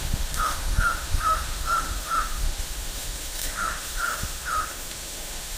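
A bird calling in short repeated notes: a run of five, a pause of about a second, then three more.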